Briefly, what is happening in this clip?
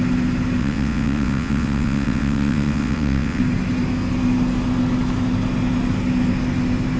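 John Deere 4755 tractor's six-cylinder turbo-diesel engine running steadily under ploughing load, heard from the cab, with a constant low drone that holds the same pitch throughout.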